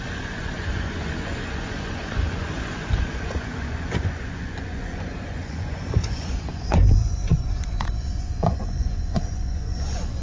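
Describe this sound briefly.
2014 Jeep Grand Cherokee's 3.0L V6 EcoDiesel idling, a low steady rumble.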